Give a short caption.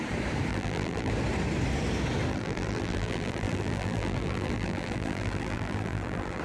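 Wind buffeting the microphone.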